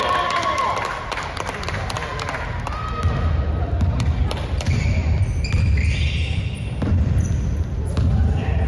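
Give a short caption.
Basketballs bouncing on an indoor court floor as players dribble during a game, echoing in a large sports hall, with players' voices calling out over it.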